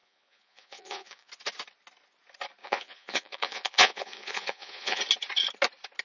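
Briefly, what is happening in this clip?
Plastic packaging wrap crinkling and crackling as gaming-chair parts are unwrapped, with scattered knocks and clicks of the parts being handled.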